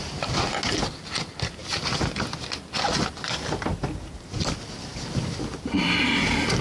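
Cardboard knife box being opened and unpacked: quiet scattered taps and rustles of the box and paper insert, and crinkling of plastic packaging, with a longer rustle about six seconds in.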